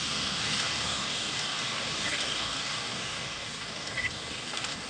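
Vehicle engine idling steadily.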